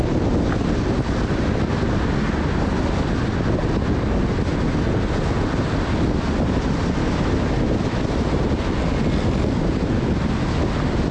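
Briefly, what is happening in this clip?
Steady wind and road noise of a car driving at speed on a highway, with wind rumbling on the microphone.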